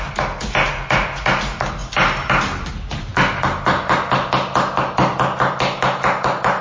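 Large kitchen knife chopping soft roasted green peppers on a wooden cutting board, each stroke a sharp knock of the blade on the board. The strokes come at a steady rhythm, about two or three a second at first, then quicker, about four a second, from about halfway through.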